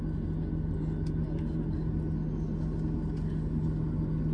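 Steady low drone and hum heard inside the cabin of a Boeing 737-800 standing with its engines running at idle after start. A single sharp click sounds near the end.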